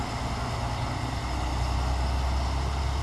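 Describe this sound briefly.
Moka-14 diesel railcar pulling away from a station.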